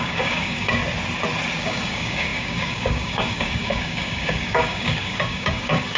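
Italian sausage sizzling as it browns in a stainless steel skillet, while a metal spatula pokes, taps and scrapes against the pan to break it into crumbles. The taps come more often from about halfway through.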